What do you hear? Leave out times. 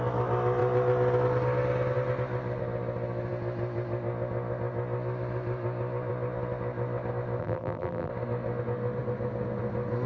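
Arctic Cat snowmobile engines running under way.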